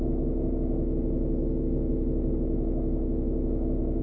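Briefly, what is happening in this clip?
Diesel engine of an Alexander Dennis Enviro 400 Trident double-decker bus running steadily, heard from the upper deck: an even drone with several held tones over a low rumble.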